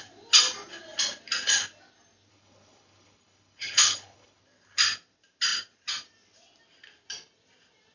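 Handling noise from assembling a pedestal fan: sharp clicks and clinks as the fan's white upright pole is turned and knocked in the hands. They come in two bunches, about five quick ones, a pause of about two seconds, then several more spaced out.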